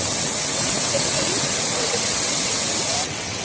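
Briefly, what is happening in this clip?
Small sea waves breaking and washing up a sand beach.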